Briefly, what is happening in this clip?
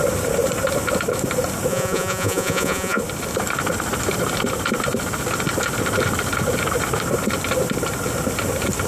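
Underwater ambience picked up by a submerged camera: a steady hiss with a dense, irregular crackle of small clicks.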